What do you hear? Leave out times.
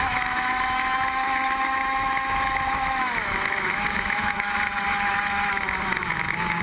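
IAME X30 125cc two-stroke kart engine at racing pace, heard onboard. The pitch climbs steadily along the straights and drops sharply into the corners.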